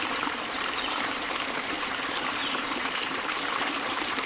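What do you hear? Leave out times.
Steady trickling and splashing of water.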